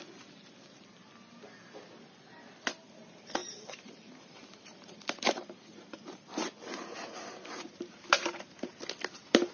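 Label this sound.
bubble wrap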